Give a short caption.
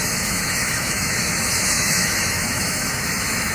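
Helicopter on the ground with its turbine engine and main rotor running, a steady rushing noise without pauses.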